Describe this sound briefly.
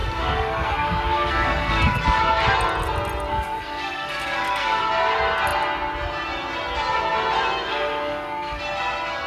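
Wymondham Abbey's ring of tower bells being rung full-circle in changes, a continuous run of overlapping bell strokes at an even pace.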